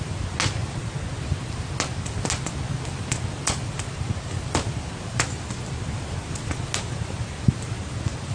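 Small wood campfire crackling, with sharp pops at irregular intervals, several seconds apart or less. There is one duller knock about seven and a half seconds in.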